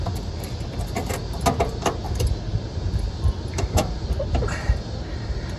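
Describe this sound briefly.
Keys jangling and a scattering of small sharp metallic clicks as a key is worked in the stiff, locked glove-box lock of a 1964 Chevy Impala.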